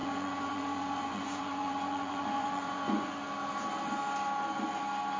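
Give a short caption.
Drive motor of a home-built robot-vacuum lift running as the platform climbs its rail: a steady motor whine with several held pitches.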